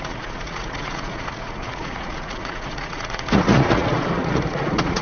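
Heavy rain on a car with a steady hiss, heard from inside through a dashcam. About three and a half seconds in, a close thunderclap cracks and rumbles, followed by a few sharp crackles.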